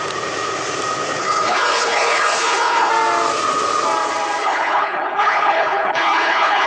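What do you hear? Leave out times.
Diesel freight locomotive horns blowing over the rumble of the passing train.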